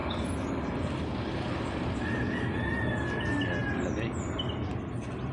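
A rooster crows once, one long call of about two seconds starting some one and a half seconds in, over a steady noisy background with small bird chirps here and there.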